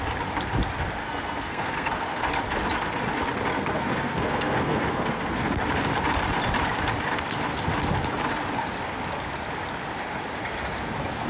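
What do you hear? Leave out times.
Steady rain falling on the street and ground.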